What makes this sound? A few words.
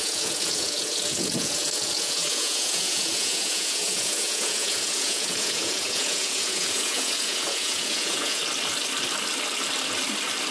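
water tap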